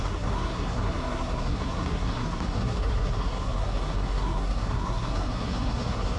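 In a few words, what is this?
diesel engine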